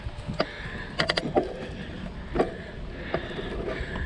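Bicycle ride heard from the bike: a steady low wind rumble on the microphone, with irregular clicks and rattles from the bike as it rolls over the pavement.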